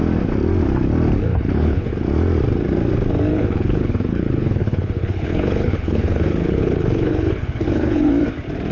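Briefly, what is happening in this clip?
Off-road dirt bike engines revving in uneven surges as the bikes climb a rocky stream bed.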